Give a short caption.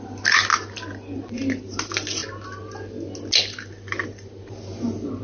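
Eggs being cracked into a porcelain bowl.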